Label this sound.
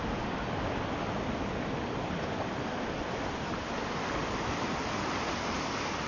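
ocean waves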